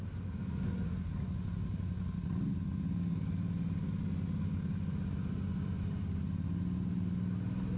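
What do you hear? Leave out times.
ATV engine running steadily while the quad is ridden, its pitch rising and falling a little with the throttle.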